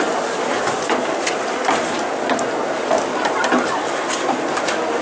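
Irregular light clicks and knocks from ropes and the metal fittings on a bell's wooden yoke being handled and tied off, over a steady outdoor background hiss.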